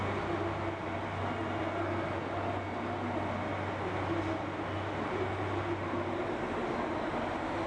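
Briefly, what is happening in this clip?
JR Hokkaido KiHa 183 series 5200-subseries diesel railcars idling steadily at the platform.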